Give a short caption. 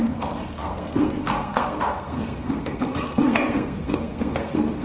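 Close-up chewing of wet, crumbly chalk: irregular soft crunches and moist mouth clicks.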